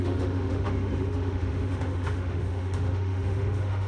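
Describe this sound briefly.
A heavy military vehicle's engine running steadily with a deep hum, gradually growing quieter, with a few faint clicks over it.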